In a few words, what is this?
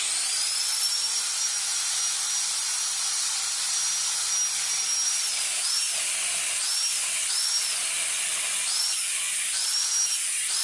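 angle grinder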